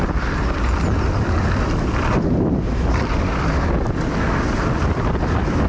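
Wind buffeting the camera microphone and e-mountain bike tyres rolling over a dirt trail while riding: a steady rumble with no break.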